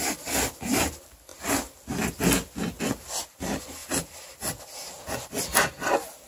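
Kitchen knife sawing back and forth through the rind and flesh of a blood orange, in short scraping strokes about three a second, which stop shortly before the end as the cut is finished.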